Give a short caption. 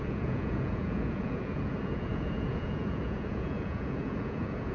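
An R160 subway train heard from inside the car as it slows into a station, a steady rumble of wheels on rail and running gear.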